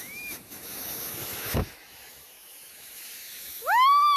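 A snow tube sliding down a snow run: a rushing hiss of the tube over snow with wind on the microphone, and one sharp thump about two seconds in. Near the end comes a high-pitched squeal held about a second, a girl screaming on the ride.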